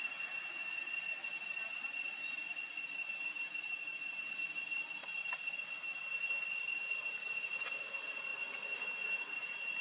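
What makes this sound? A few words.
cicada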